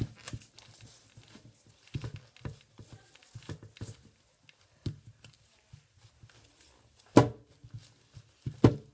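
Close-up handling noise as hands work a doll's long hair and hair ties near the microphone: irregular soft knocks and rustles, with two loud bumps about a second and a half apart near the end.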